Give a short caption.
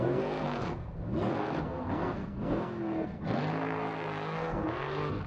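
Off-road hill-climb buggy engines revving hard in repeated bursts as the cars claw up loose sand slopes. The pitch swoops up and down over and over, with brief drops where the driver lifts off the throttle.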